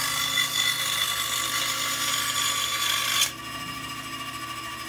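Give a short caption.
Bandsaw running.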